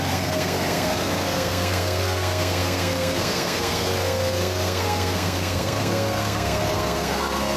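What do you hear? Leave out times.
Ambience of a busy indoor exhibit hall.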